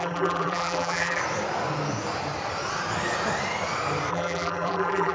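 Several electric RC off-road buggies racing together, their motors whining and gliding up and down in pitch as they accelerate and slow through the corners, over a steady hiss.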